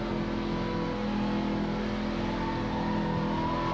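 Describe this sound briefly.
Kawasaki Teryx KRX4 1000 side-by-side's parallel-twin engine running under throttle as it is driven along a trail, holding a fairly steady pitch with small rises and dips.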